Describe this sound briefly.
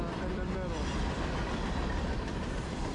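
Long freight train of covered hoppers and tank cars rolling past close by: a steady rumble and clatter of wheels on rail.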